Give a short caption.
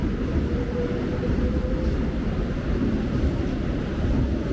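Seoul Subway Line 1 electric train running along the station platform.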